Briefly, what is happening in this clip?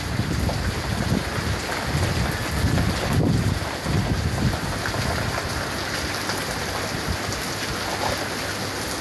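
Heavy rain pouring steadily onto a street and porch.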